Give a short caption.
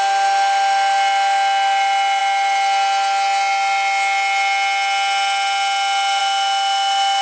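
The 800-watt spindle of a DIY CNC router milling aluminium plate with a carbide end mill gives a steady high whine.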